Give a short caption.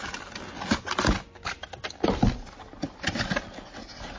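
Cardboard box of a diecast model being opened and its packaging handled: rustling and scraping of card, with several sharp taps and knocks.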